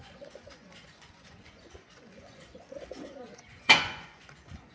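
Madrasi fancy pigeons cooing. About four seconds in there is a single sharp bang, the loudest sound here.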